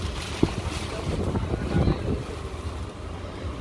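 Rustling and brushing of a woven katan dress fabric being shaken out and handled close to the microphone, a noisy wind-like sound over a steady low rumble. There is one sharp click about half a second in.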